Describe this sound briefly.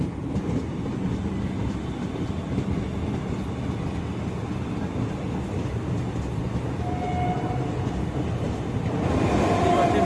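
Suburban EMU local train running along the track, the wheels and carriages rattling in a steady, loud rush, heard from the open doorway of a coach.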